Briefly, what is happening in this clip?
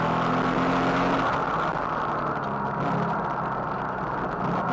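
Porsche Cayman S flat-six engine heard from inside the cabin, revving up and down under hard driving through a cone course.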